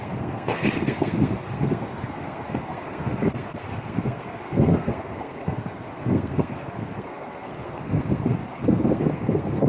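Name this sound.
wind noise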